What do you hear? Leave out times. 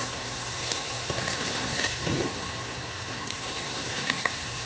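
Dr Pepper soda poured steadily from a plastic bottle into a plastic blender jar of food, a faint fizzing pour.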